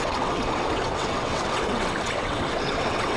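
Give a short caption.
Steady seaside background of wind and water washing against concrete tetrapods.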